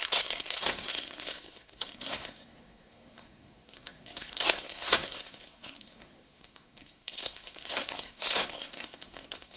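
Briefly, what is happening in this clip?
Baseball trading cards being handled and sorted into stacks.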